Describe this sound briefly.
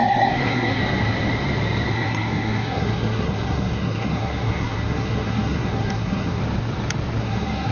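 Utsunomiya LRT HU300 low-floor tram passing over a level crossing.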